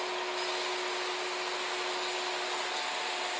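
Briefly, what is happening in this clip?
JNR 115 series electric train running past along the platform: a steady hum with high tones.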